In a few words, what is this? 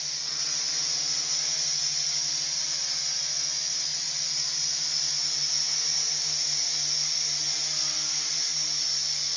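drone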